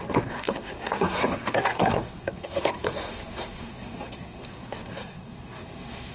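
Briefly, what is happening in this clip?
Plastic engine air cleaner housing clattering and knocking as it is handled and pressed down to seat its mounting prongs in tight rubber grommets.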